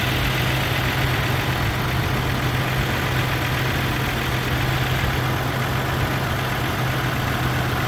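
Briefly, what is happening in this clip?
Car engine idling steadily under the open hood, an even low hum that does not change.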